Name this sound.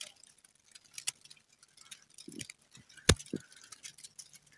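clicks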